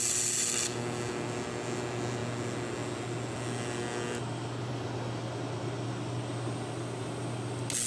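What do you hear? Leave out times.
TIG welder at work on a big-block Chevy roller camshaft, building up a damaged lobe edge.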